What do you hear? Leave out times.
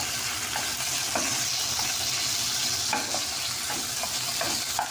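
Chicken pieces sizzling as they fry in oil with sliced onion and garlic in a pan, a steady hiss with a spatula scraping and clicking against the pan now and then.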